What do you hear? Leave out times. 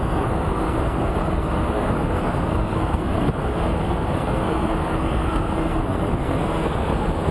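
Steady in-flight noise from a Multiplex EasyStar RC foam plane: air rushing over the onboard GoPro, with the electric pusher motor and propeller holding a constant tone.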